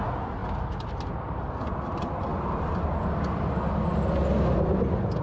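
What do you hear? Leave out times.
Steady roadside highway traffic, swelling and fading as vehicles pass.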